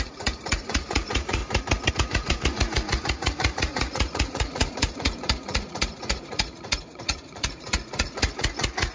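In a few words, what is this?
tractor engine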